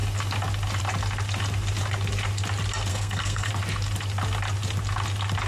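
Battered chicken drumsticks frying in hot oil on their second fry, a steady sizzle full of small crackles and pops, with a steady low hum underneath.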